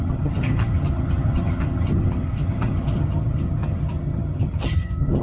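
Steady low machine rumble with a constant hum, over bricklaying work on concrete blockwork: light scrapes and ticks, and one sharp metallic clink with a short ring about four and a half seconds in.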